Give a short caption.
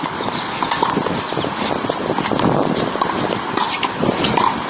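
Tennis balls bouncing on a hard court and being struck by rackets: irregular sharp knocks.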